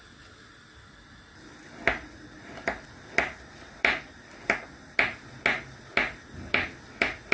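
Kitchen knife chopping crab sticks on a plastic cutting board: about eleven sharp knocks of the blade against the board, roughly two a second, starting about one and a half seconds in.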